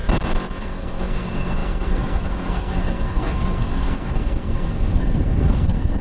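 A motorboat running at speed over open water: a steady engine drone under heavy rushing wind and water. Two short knocks come about half a second and three seconds in.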